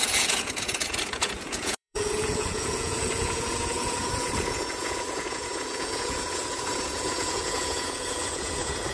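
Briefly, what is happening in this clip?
Hoverboard-powered electric go-kart driving on asphalt.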